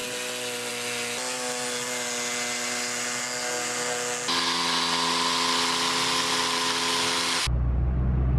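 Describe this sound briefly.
Electric jigsaw cutting an acacia board along the outline of an axe handle: a steady, even motor-and-blade tone in several short stretches.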